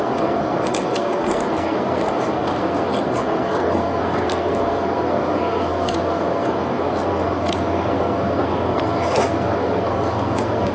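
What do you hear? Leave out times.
Small scissors snipping at a plastic jelly pouch: scattered brief clicks over a steady hiss.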